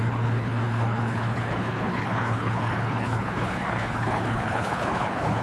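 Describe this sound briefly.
Engine noise.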